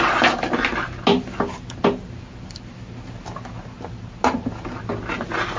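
Hands handling a small capacitor and test leads at a bench capacitance meter: light rustling and scattered small clicks as the wire leads are pushed into the meter's test socket. The loudest click comes about four seconds in.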